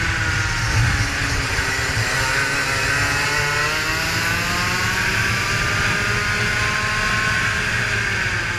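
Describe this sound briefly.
Rotax Max 125cc single-cylinder two-stroke kart engine at racing pace, its revs climbing and falling again and again through the corners and straights. The sound dips sharply a few times where the throttle comes off for braking.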